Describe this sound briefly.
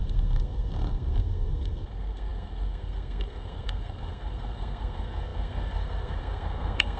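Low, steady rumble of a car on the move, picked up by a dashboard camera inside the cabin.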